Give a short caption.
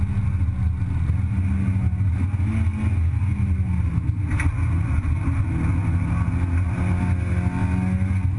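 Race car engine heard from inside the cabin, held at high revs with a steady note for long stretches. The pitch dips briefly and climbs back a few times.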